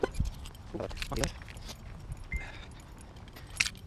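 Keys on a lanyard jangling and clinking while being carried on foot, with a sharper clink near the end as they land on a concrete path.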